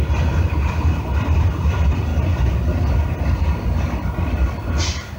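Diesel locomotive approaching with a steady low engine rumble, and a brief hiss about four and a half seconds in.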